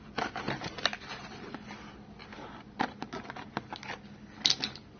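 Cardboard shell box handled by hand: the flap rustling open, then 12-gauge shotgun shells being drawn out of the box with scattered light clicks and knocks. The loudest cluster of clicks comes near the end.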